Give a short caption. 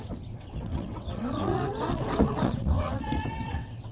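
A flock of chickens clucking and calling, with many overlapping calls throughout.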